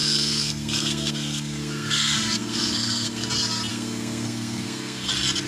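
Dremel rotary tool running with a steady whine while its burr grinds into MDF in short, scratchy passes. The motor's pitch steps up about two seconds in.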